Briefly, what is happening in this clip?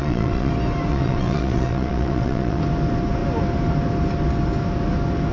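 Steady in-flight cabin noise of a Boeing 787-9 airliner: the even, low rush of air and engines, with a constant hum-like tone running under it and a few faint clicks.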